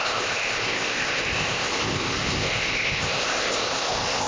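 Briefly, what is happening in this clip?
Lionel O-gauge model freight train running on three-rail tubular track.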